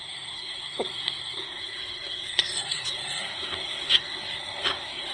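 Steady chorus of night insects, crickets chirring in a continuous high drone. A few short taps and clicks fall through it, the loudest near the end.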